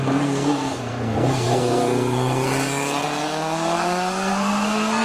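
Hillclimb race car engine pulling hard out of a hairpin: after a brief dip about a second in, the revs climb steadily in one long rising note as the car accelerates away up the hill.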